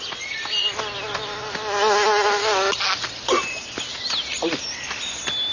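A flying insect buzzing close by, its pitch wavering, loudest between about one and a half and three seconds in. A few short, sharp noises follow.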